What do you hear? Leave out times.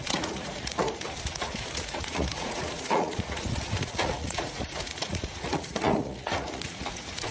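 Hail pelting down: a dense, continuous clatter of hailstones striking hard surfaces, many small impacts overlapping with a steady rushing noise underneath.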